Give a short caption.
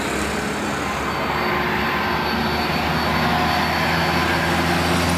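Twin-engine jet airliner on final approach with gear down, its engines running with a steady rumble and low drone.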